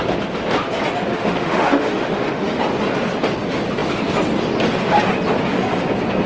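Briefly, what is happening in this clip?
Covered hopper cars of a long freight train rolling steadily past, with a continuous wheel-on-rail rumble and scattered clicks and knocks.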